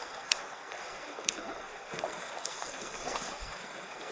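River current rippling around a canoe's hull as a paddle dips in the water, with three sharp clicks and a short dull thump a little before three and a half seconds in.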